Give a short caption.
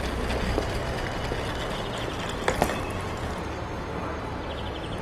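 Railway station platform ambience: a steady low hum and background noise.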